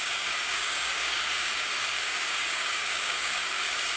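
Airbrush spraying paint through a circle stencil: a steady hiss of air and paint that starts suddenly when the trigger is pressed.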